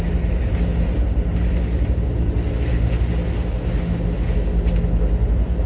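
A steady low mechanical hum that does not change.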